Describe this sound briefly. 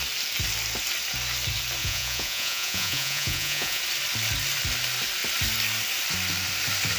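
Slices of beef liver sizzling steadily in hot oil in a non-stick frying pan, with a spatula stirring and scraping the pieces now and then.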